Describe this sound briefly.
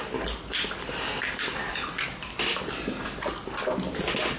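Close-up eating sounds of wheat fufu and ogbono soup: wet smacking, chewing and swallowing in short irregular clicks.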